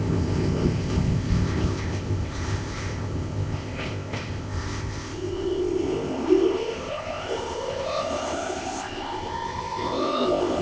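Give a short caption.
Electric commuter train's inverter motors whining as it pulls away.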